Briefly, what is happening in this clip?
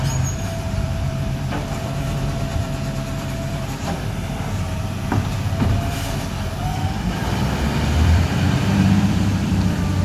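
Side-loader garbage truck's engine running.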